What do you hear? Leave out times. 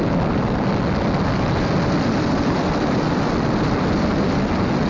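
Steady, loud rush of wind over a visor-mounted camera at racing speed, with the engine of a Honda-powered IndyCar running at high revs underneath as a thin, even engine note.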